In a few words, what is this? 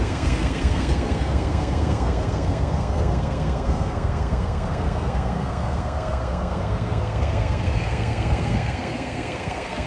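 wind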